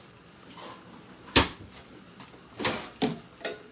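Kitchen handling out of view: a sharp click about one and a half seconds in, then three softer knocks near the end, as of a cupboard or appliance door being opened and shut.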